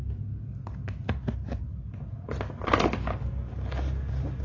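Plastic packaging crinkling and rustling as it is handled, in a few short crackles with a busier stretch about three seconds in, over a low steady hum.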